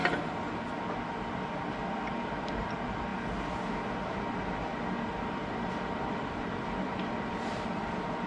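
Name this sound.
machine hum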